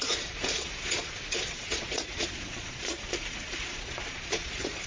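Crab pieces frying in oil in a metal kadhai, sizzling, while a metal ladle scrapes and knocks against the pan at irregular intervals as they are stirred.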